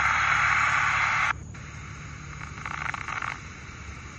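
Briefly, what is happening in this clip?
Spirit box sweeping through radio frequencies.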